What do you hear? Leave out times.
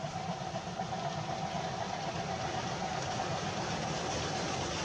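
TKt48 steam tank locomotive hauling a passenger train through a station at speed.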